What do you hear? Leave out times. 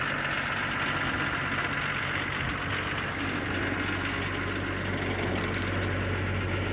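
Pinzgauer 716 4x4 engine started on the key.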